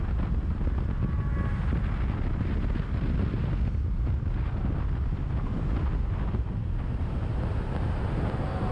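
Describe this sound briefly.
Motorcycle ridden at speed under heavy wind noise on the rider's microphone.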